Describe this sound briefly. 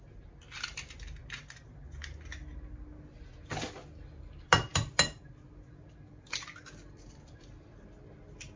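Two raw eggs cracked open one after the other.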